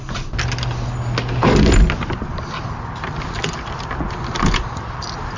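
Keys jingling and a door being handled, with a string of sharp clicks and one heavy knock about one and a half seconds in; a low hum stops just before the knock.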